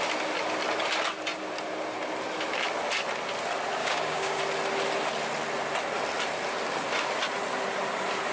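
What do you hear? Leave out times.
Kubota KX91-3 mini excavator's diesel engine running steadily as the machine works, with scattered knocks and clanks throughout.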